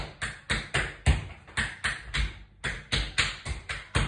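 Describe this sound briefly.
Tap shoes striking the floor in quick rhythmic clusters: single tap time steps (shuffle, hop, step, tap, step) danced over and over with a break.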